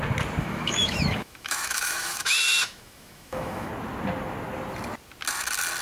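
Camera shutter clicks twice, about two seconds in and again near the end, each a short burst with a brief high tone, over faint outdoor ambience.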